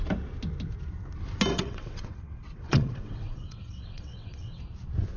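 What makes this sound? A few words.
tool handling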